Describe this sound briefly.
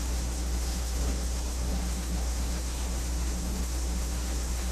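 Steady electrical mains hum with a constant hiss underneath, unchanging throughout; no other sound stands out.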